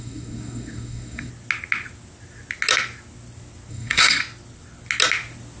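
A 1/4-inch 12-volt DC stainless electric solenoid valve clicking open and shut as it is switched on and off by a Fimco wireless remote: five sharp clicks, some doubled, about one a second, starting about one and a half seconds in.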